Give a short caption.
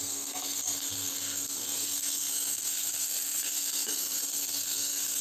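Sliced onions and green chillies sizzling as they fry in hot oil with mustard seeds and dals, with a metal spatula stirring and scraping the pan now and then. A steady low hum runs underneath.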